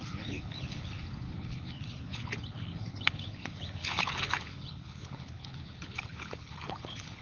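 Pond water sloshing and splashing as a bamboo-framed hand net is pushed through the water and a person wades in, with the biggest splash about three and a half seconds in.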